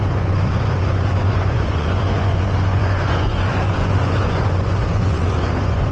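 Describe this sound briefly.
Honda Beat scooter's single-cylinder engine running steadily while riding through traffic, heard from the rider's seat with a constant low road-and-wind rush over it.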